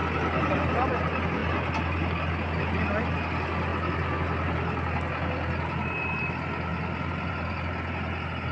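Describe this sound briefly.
Crown CCH 106 rice combine harvester running, its engine a steady hum.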